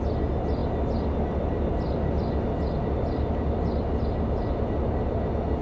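Irish Rail 29000 class diesel multiple unit running slowly on approach, a steady low rumble of engine and wheels on the track. Over it comes a series of short, high chirps, each falling in pitch, about two or three a second, stopping about two-thirds of the way through.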